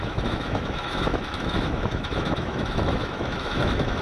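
Wind buffeting the onboard camera's microphone on a moving electric drag motorcycle: a steady, loud rushing with a heavy low rumble.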